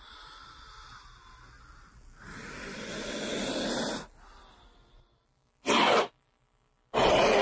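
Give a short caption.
King cobra hissing: two long, breathy hisses.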